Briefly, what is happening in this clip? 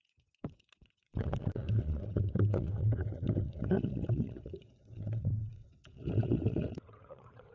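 Water sloshing and gurgling close to the microphone, with rumbling handling knocks, as the camera is brought up out of the water.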